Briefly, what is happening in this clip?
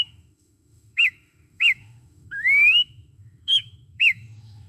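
Horsfield's babbler (pelanduk semak) singing.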